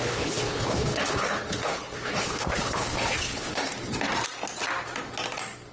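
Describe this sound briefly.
Scattered clicks, taps and clatter of hard parts being handled and set against a printer frame, over a steady low hum.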